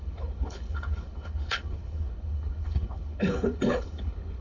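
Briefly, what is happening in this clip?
Small handling sounds of peeling and eating oranges: scattered clicks, taps and scratches of fruit, peel and plates.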